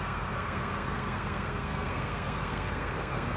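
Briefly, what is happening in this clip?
NH Ghazi tractor engine running steadily under load, driving a wheat thresher.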